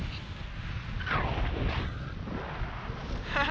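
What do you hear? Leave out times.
Strong wind rushing over the microphone in flight, a steady low rumble that rises and falls a little.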